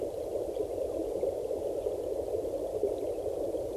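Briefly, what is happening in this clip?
Stream water rushing and bubbling, heard from underwater in the current: a steady, dull rushing with little high end.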